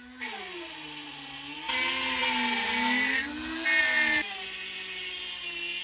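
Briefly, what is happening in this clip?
Dremel rotary tool with a circle-cutter attachment whining as it cuts a round hole through drywall, its pitch wavering up and down as the bit loads and frees.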